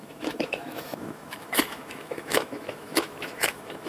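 Close-up chewing of grilled pork skin, with scattered crunching and crackling clicks, about five sharp ones, between quieter mouth noises.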